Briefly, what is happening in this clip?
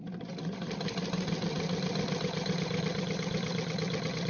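Morse 3/4-size vibrating shuttle sewing machine stitching under its electric motor.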